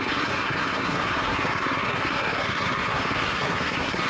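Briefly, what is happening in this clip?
Small gasoline engine of a homemade kinetic log splitter running steadily.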